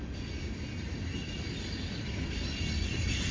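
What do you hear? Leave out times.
Tank cars of a long freight train rolling past on a curve: a steady low rumble of steel wheels on rail.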